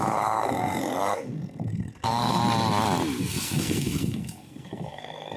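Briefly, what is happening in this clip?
Two-stroke chainsaw cutting through a felled tree trunk, its engine pitch wavering under load.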